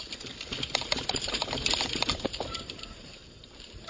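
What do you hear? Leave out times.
Downhill mountain bike clattering over a rough dirt trail at speed: tyres rumbling on dirt, the bike's chain and frame rattling with many sharp knocks over bumps and roots, and wind on the microphone.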